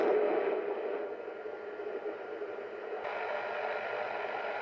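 BC-348-N valve HF receiver's loudspeaker giving a steady hiss of static with no station audible, the sign of a band that isn't open. About three seconds in, as the band switch is turned down to the 6–9.5 MHz range, the hiss changes and grows brighter.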